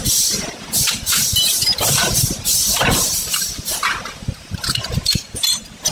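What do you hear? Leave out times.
Fully automatic rotary spot-welding machine for water-heater burner fire rows running: pneumatic cylinders and welding heads clunking and snapping in quick irregular succession, with short hisses of exhausting air, over a low steady machine hum.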